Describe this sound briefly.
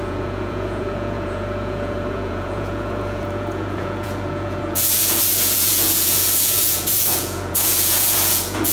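Compressed-air paint spray gun spraying in about four hissing bursts.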